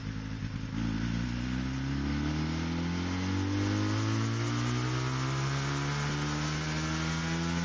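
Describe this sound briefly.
Engine of a single-seat ultralight helicopter idling steadily.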